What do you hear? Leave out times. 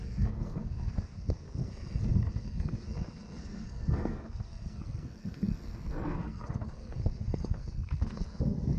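A Yeti SB150 mountain bike ridden fast down a dirt trail: wind buffeting the microphone and the tyres rumbling over the ground in uneven gusts, with frequent sharp clicks and rattles from the bike over roots and rocks.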